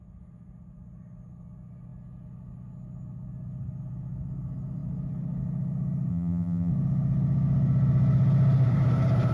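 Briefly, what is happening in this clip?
An intermodal container freight train approaches and runs through the station.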